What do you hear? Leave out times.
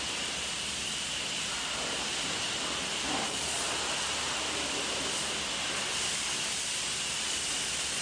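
High-pressure water spraying from truck-wash wands onto a semi tractor's cab, a loud steady hiss of spray with a constant high tone running underneath.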